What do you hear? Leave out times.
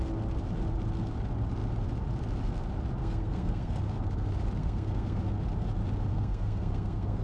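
Car driving at highway speed on a wet road: steady drone of engine and road noise with tyre hiss.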